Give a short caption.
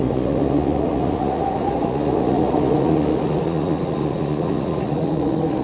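Cabin sound of a NovaBus LFS hybrid bus underway: its Cummins ISL9 diesel drones under the gliding whine of the Allison EP40 hybrid drive, with road rumble.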